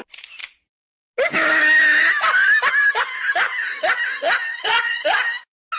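A loud scream that starts suddenly after a second of silence and breaks into a run of short, shrieking laugh-like bursts, about three a second.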